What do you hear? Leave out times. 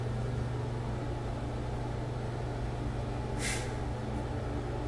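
Steady low hum of a room's machinery or electrical supply, one pitch held throughout.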